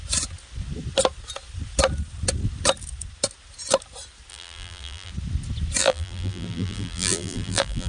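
A cleaver chopping a sugarcane stalk on a wooden board. About ten sharp knocks come at uneven intervals over a low rumble.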